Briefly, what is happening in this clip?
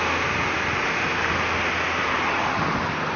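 Road traffic.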